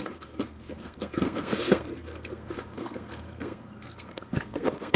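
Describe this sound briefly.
Scissors slitting and scraping along the packing tape of a cardboard box in short, irregular strokes, with tape tearing.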